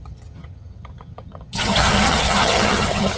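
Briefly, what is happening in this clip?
Gasoline poured from a plastic oil drain pan into a plastic five-gallon bucket.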